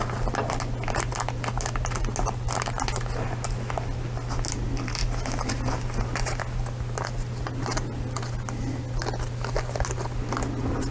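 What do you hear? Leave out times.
A small plastic parts bag crinkling and rustling in the fingers as tiny screws are picked out of it, with small clicks of parts being handled.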